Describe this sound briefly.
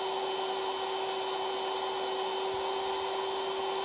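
Brushless cordless drill-driver in low gear, running a steady whine as an 8 mm twist bit grinds at a metal flue pipe.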